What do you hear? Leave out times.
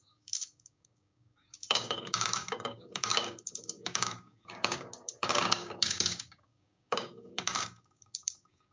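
Marbles rolling down a wooden marble-run track and clattering into a plastic toy dump truck's bed, in bursts of rapid clicks and knocks with short quiet gaps.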